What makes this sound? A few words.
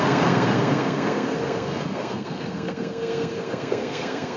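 light rail train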